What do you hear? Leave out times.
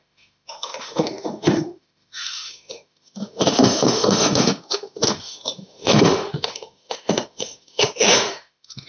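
Utility knife slicing through the packing tape and cardboard of a long shipping box, with the cardboard crackling and tearing as the edge is cut open.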